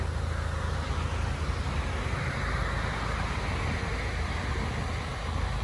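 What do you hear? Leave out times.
Car running: a steady low rumble.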